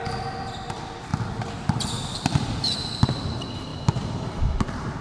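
Basketball bouncing on an indoor court during play, a handful of irregular thuds echoing in a large sports hall, with short high squeaks of sneakers on the floor.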